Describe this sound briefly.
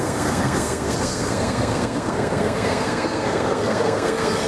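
Norfolk Southern freight train's lead GE C40-9W locomotive approaching and sounding its air horn.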